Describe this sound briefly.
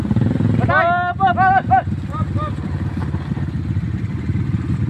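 Small trail motorcycle engine revving hard and unevenly as it climbs a steep dirt hill, its pitch rising and falling with the throttle.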